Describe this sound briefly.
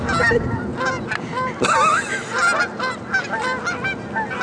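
A flock of Canada geese honking, many short calls overlapping without pause, as a small dog runs through the flock.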